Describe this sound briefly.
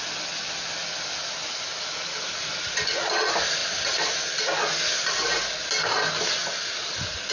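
Chopped onions, tomatoes and green chillies sizzling in hot oil in a pressure cooker, the sizzle slowly dying down.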